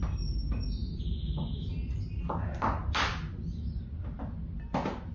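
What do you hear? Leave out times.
Scattered knocks and clatter of tools and clay-wet hands on a potter's wheel head and plastic splash pan during clean-up.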